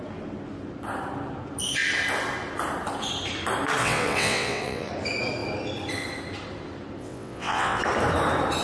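Table tennis rally: the ball clicking in quick succession off the paddles and bouncing on the table with short pings, starting about two seconds in, with the loudest, busiest hits near the end.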